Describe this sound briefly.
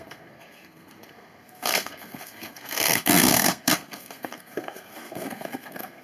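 A parcel's packaging being torn open by hand.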